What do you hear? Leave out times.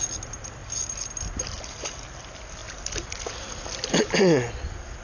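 A hooked white bass fought to the bank on a light spinning rod, splashing at the surface.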